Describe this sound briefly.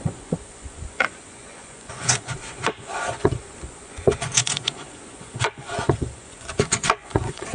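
Large kitchen knife cutting peeled potatoes on a wooden board.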